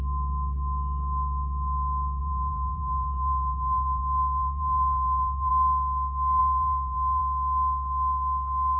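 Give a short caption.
Small hand-held Tibetan singing bowl sounding a steady high tone after being struck.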